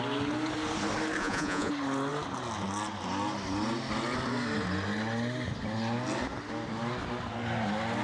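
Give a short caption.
BMW E34 5 Series drifting in circles.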